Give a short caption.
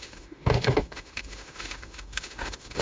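Digestive biscuits being snapped and crumbled by hand into a bowl: a stream of irregular small cracks and crunches, with a few louder snaps.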